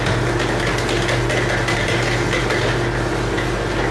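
Handheld whiteboard eraser wiping across a whiteboard: irregular short rubbing strokes and light knocks, thinning out in the last second, over a faint steady hum.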